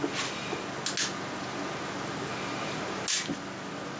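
Sharp clicks of a sawn-open motor start capacitor's hard case being handled and pulled apart by hand: a quick pair just over a second in and a single louder click a little past three seconds.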